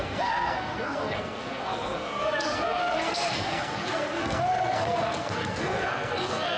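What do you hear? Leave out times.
Basketball being dribbled on a hardwood gym floor during live play, with sneakers giving short, frequent squeaks as players cut and stop, all ringing in a large gym.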